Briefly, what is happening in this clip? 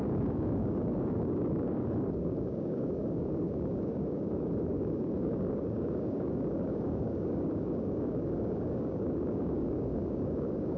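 Robinson R22 helicopter in flight, heard from inside the cabin: a steady, unbroken drone of engine and rotor noise.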